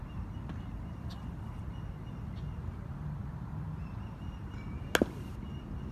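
Softball bat hitting a pitched softball once, about four and a half seconds in: a sharp crack with a brief ringing tail.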